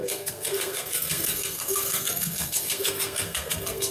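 Glass spice jar of ground red paprika being shaken over a pot: faint, rapid, even clicking, about seven a second, that stops near the end.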